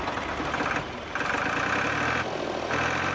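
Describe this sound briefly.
A steady engine-like running sound, like a small tractor engine idling, as the miniature DIY tractor drives with its water-tank trolley.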